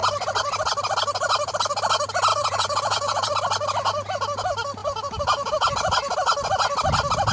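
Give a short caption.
Yellow rubber squeaky chicken toy squawking over and over in rapid succession as a horse bites and shakes it in its mouth.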